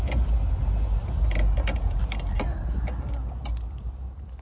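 Steady low rumble of background noise with scattered light clicks and knocks, fading away near the end.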